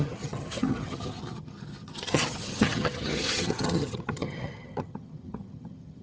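Pages of a hardcover picture book being turned by hand: paper swishing and rustling for a few seconds, then a few light clicks as the book is settled open.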